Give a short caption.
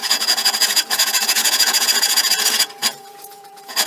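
Hand saw cutting through an old reclaimed timber plank: several runs of quick back-and-forth strokes with short pauses between them.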